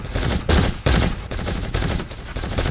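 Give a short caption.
Rapid automatic gunfire, shot after shot in quick succession.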